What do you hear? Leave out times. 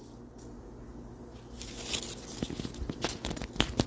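A raccoon rummaging in dry fallen leaves.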